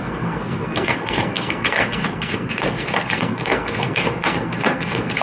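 Tarot cards shuffled by hand: a quick, irregular run of crisp card flicks, starting about half a second in.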